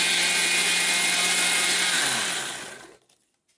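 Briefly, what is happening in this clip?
Mixer grinder with a stainless steel jar churning thick milk cream and ice water into butter.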